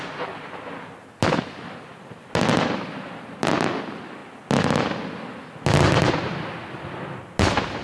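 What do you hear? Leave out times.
Aerial firework shells bursting in a steady sequence.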